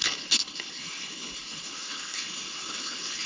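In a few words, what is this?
fishing reel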